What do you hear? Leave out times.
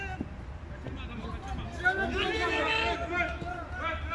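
Men shouting and talking across a small-sided football pitch during play, with a few sharp thuds of the ball being kicked.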